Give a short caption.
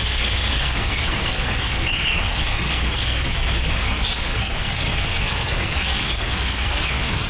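Insects chirping in a steady, evenly repeating high pulse over quiet rural air.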